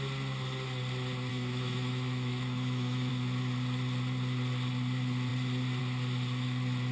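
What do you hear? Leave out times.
Yamaha WaveBlaster 701 jetski's two-stroke twin engine running hard under way.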